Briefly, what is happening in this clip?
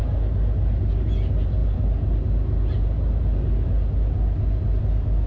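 Steady low rumble of a passenger ferry under way, its engine and the wind over the open deck.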